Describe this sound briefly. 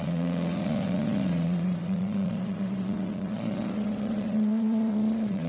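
Turbocharged 408 cubic-inch V8 in a Fox-body Ford Mustang making a pull on a Dynojet chassis dyno, run with no boost and no timing advance.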